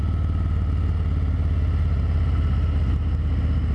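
Harley-Davidson Fat Boy's V-twin engine running steadily, its low, even exhaust pulse unchanging in pitch.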